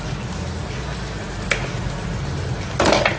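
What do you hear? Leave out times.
Knife blade slitting the tape seal on a small cardboard and plastic product box, with box handling. A few faint clicks come first.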